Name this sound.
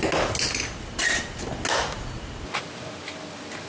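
clothes packing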